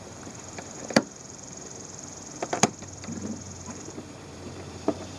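Rubber air intake hose being wiggled and pulled off the throttle body by hand, with light rubbing and rustling, a sharp click nearly a second in and a quick cluster of clicks about two and a half seconds in.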